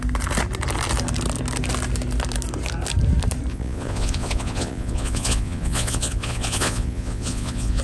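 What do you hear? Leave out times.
Plastic bags of turmeric powder crinkling as they are picked up and handled, in many quick sharp crackles. A faint steady low hum runs underneath.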